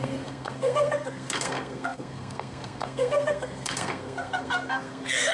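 Knife cutting limes on a plastic cutting board: a few sharp taps and one louder scraping stroke near the end, over a steady low hum.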